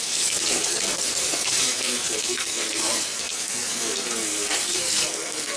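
Water from a garden hose spraying over a horse's coat and the wet concrete floor: a steady hiss with fine spattering, with faint men's voices underneath.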